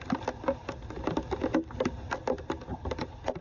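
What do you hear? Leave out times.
Floodwater draining into a leaf-clogged street drain grate, with a dense, irregular patter of splashes and drips.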